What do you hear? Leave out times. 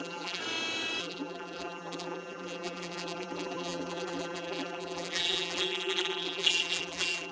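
Busy street traffic with small engines and road noise, and short high vehicle horn toots a few times.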